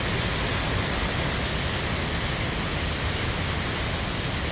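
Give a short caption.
White-water mountain torrent rushing over rocks.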